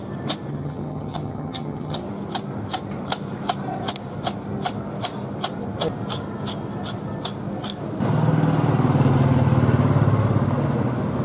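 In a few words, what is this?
knife scraping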